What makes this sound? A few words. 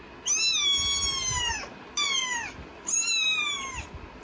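cat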